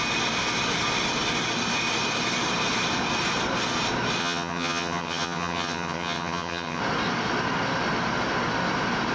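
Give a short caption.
On-car brake lathe running.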